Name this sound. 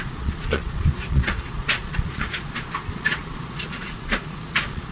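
buzz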